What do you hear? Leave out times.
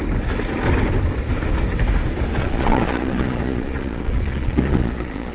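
Wind rushing over the camera microphone as a mountain bike descends a dry dirt trail, with the tyres crunching over loose dirt and stones and the bike rattling.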